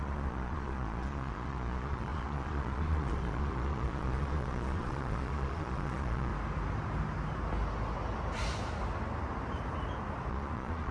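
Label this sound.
traffic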